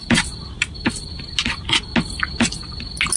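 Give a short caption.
Close-up mukbang eating sounds: chewing and mouth smacks, with fingers mixing rice on a plate, as scattered short clicks.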